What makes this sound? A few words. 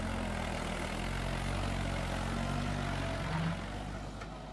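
tractor engine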